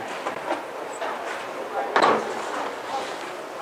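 Bowling alley background noise, with one short, sharp clattering knock about two seconds in.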